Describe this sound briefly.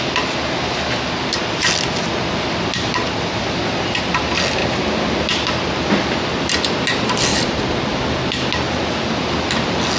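Click-type torque wrench set to 106 inch-pounds clicking off on one oil pan bolt after another as the pan fasteners are brought to final torque.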